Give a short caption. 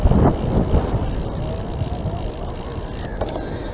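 Wind rushing over the microphone and road rumble while riding an electric bicycle.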